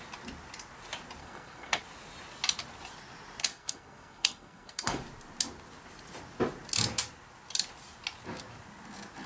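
Ratchet wrench and spark plug socket clicking and clinking in irregular bursts as a spark plug is tightened into the engine.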